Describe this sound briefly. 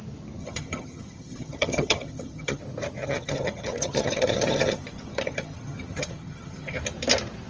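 Metal clicking and rattling of an old Smith-Corona typewriter's carriage mechanism being handled during teardown.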